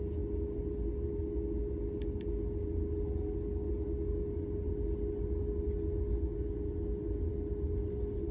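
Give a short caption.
Cabin noise of a flydubai Boeing 737 taxiing: the jet engines running at low taxi thrust as a steady low rumble, with a steady hum over it.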